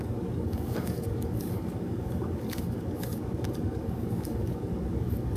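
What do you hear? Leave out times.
Plastic layers of a mini 3x3 Qiyi keychain speed cube being turned by hand, giving irregular quick clicks and clacks, over a low steady hum.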